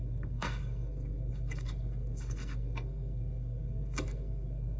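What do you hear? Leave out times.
Chef's knife knocking now and then on a plastic cutting board while chopping celery, garlic cloves and an onion, over a steady low hum.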